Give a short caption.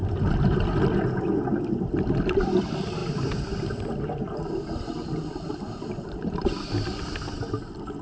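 Underwater bubbling and gurgling from a scuba diver breathing through a regulator.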